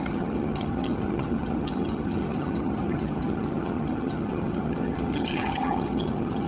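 Lemon juice dripping from a handheld citrus squeezer into a glass measuring cup, with a few faint clicks from the press. Near the end there is a brief, louder squelch as the lemon is pressed hard.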